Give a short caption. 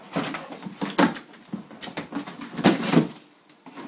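English Springer Spaniel ripping and chewing a cardboard box, tearing and crunching sounds coming in irregular bursts with short pauses between them.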